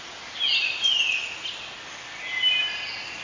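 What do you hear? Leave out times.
Forest songbirds singing and calling, many short whistled notes that often slide downward, overlapping one another over a faint steady hiss.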